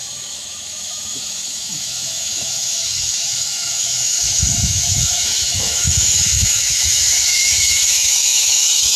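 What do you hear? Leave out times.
Zip-line trolley running along the steel cable.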